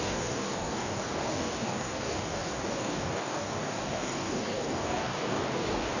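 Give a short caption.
Heavy rain pouring down in a steady, dense hiss of drops, heard from under an awning.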